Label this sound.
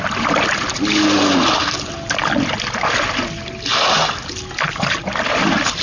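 water splashing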